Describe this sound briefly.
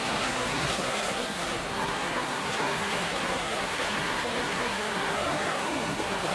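Ocean surf: small waves breaking and washing up a sandy beach. It is a loud, steady rush of surf that swells and eases only slightly.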